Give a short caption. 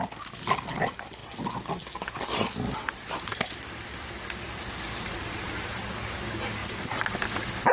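Two dogs play-wrestling and giving short barks and yips.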